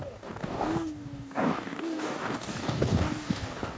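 A voice holding one long, steady low note for about three seconds, over rustling and knocking as someone moves through the canvas tent's door.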